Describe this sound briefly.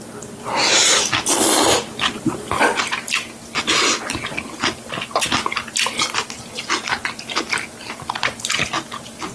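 A person eating pho close to the microphone: chewing with many small wet mouth clicks.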